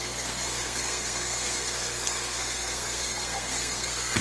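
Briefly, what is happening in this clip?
Aquarium filter pump running, a steady hum and water hiss.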